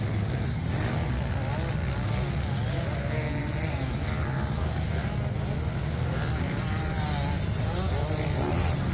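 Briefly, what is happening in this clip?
A pack of motocross bikes racing past together on a sand track, engines revving up and down over the jumps in a continuous, overlapping rumble.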